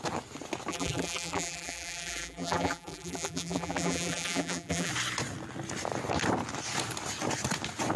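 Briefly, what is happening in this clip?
A large rolled paper poster being unrolled and flattened by hand.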